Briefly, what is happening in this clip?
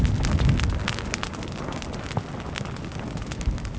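Vegetation burning as a lava flow engulfs it, giving irregular crackling and sharp pops throughout.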